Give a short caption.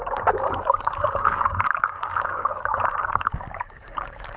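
Shallow hot-spring creek water gurgling and splashing right around a camera held at the water's surface while drifting down the narrow channel.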